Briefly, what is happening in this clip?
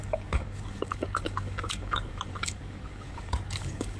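Dry chunks of white khadi clay being bitten and chewed close to the microphone: irregular sharp crunches and crumbles throughout. A steady low hum runs underneath.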